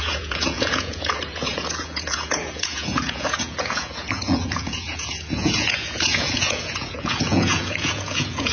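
A dog chewing food with wet lip smacks and mouth clicks that come irregularly, several a second.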